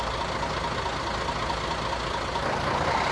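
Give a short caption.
A motor vehicle engine running steadily.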